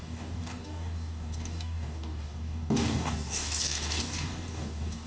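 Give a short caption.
Hydraulic excavator's engine running steadily as it demolishes a wooden house.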